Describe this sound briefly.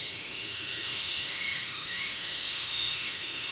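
Bench grinder's abrasive wheel grinding a steel dagger blade made from an old file, a loud rough hiss of metal on the stone.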